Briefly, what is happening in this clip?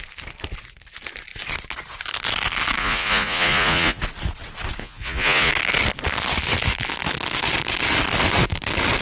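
Blue hook-and-loop (Velcro) strips being peeled apart slowly, a long crackling rip of the hooks pulling free of the loops, in several drawn-out pulls with short pauses between them.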